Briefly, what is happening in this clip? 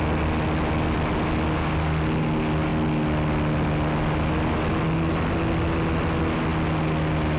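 Motor and propeller of a radio-controlled model Cessna, heard from the onboard camera: a loud, steady buzzing drone over a rushing noise.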